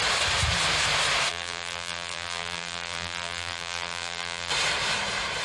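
Spinning pyrotechnic fountain wheels spraying sparks: an aluminium fountain sun between two coloured titanium fountain pieces make a steady loud hiss with a fast regular pulse. The hiss fades near the end as they burn out.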